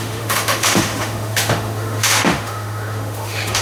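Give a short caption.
Long wooden boards knocking and clattering against each other and the wall as they are lifted and shifted.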